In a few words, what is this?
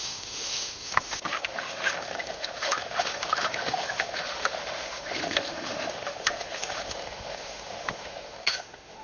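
pouring liquid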